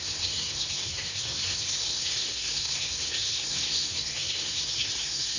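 Hot oil sizzling steadily as oyster bhaji (kalva fritters) deep-fry in a pan: an even, high hiss.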